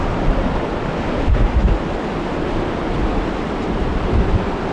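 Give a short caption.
Fast, turbulent river rushing steadily.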